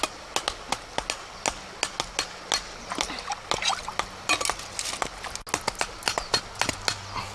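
A quick, uneven run of sharp knocks, about three to four a second, some much louder than others, like repeated chopping strikes.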